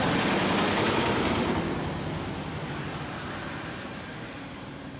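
A motor vehicle passing close by: engine and road noise, loudest at the start and fading away gradually over several seconds.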